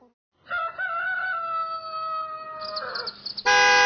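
A rooster crowing in one long, held call, the cue that morning has come. Near the end comes a short, loud, steady tone.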